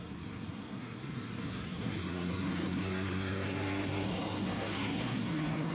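A motor engine running steadily with a low hum and hiss, growing louder about two seconds in.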